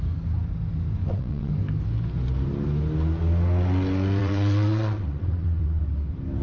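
Road traffic engine noise: a steady low rumble, with one engine rising in pitch as it accelerates for a couple of seconds midway. Near the end, another engine runs at a steady pitch.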